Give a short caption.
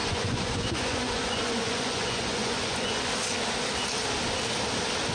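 Honeybees buzzing around an open hive in a steady hum.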